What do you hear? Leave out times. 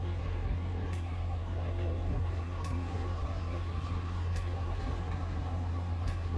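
Boat motor running steadily while trolling, a low even drone with no change in speed.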